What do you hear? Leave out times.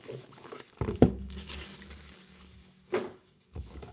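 Handling noise from cardboard trading-card boxes: light rustling and a few soft knocks as a box is moved and set down on the table.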